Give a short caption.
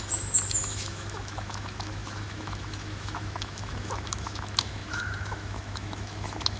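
Poodle puppies lapping milk from a plastic bowl: many quick, irregular wet clicks of tongues in the milk, over a steady low hum.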